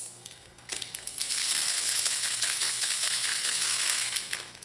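Empty foil booster-pack wrapper crinkled and crumpled in the hands: a dense crackling of many small crackles that starts about a second in and lasts about four seconds, after a single short click at the start.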